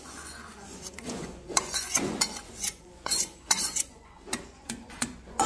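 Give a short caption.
Metal spoon scraping rice out of a stainless steel bowl into a pot of soup.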